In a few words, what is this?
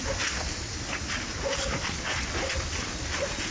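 footsteps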